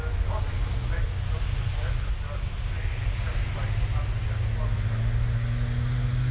Lillingstone Dayrell with Luffield Abbey, UK - british motorcycle grand prix 2013 ...
moto3 fp2 2013 ...